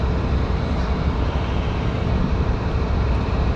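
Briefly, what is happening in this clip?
Steady outdoor rumble and hiss, heaviest at the low end, with no distinct events.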